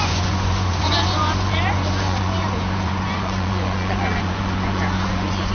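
A steady low mechanical hum runs throughout, with faint distant voices about a second in.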